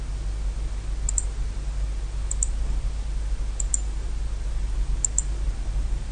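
Computer mouse button clicking: four crisp clicks, each a quick press-and-release double tick, about one and a quarter seconds apart, over a faint low hum.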